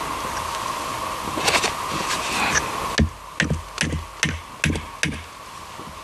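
Six sharp knocks in an even rhythm, about two and a half a second, starting about halfway in, with light rustling before them.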